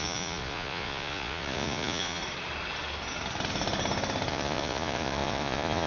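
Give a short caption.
Jackhammer hammering rapidly in several long bursts, easing off briefly between them.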